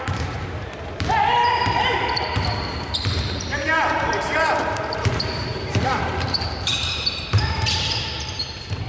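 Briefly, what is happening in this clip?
Basketball game sounds in a large, near-empty sports hall: the ball bouncing on the hardwood court amid players' voices calling out.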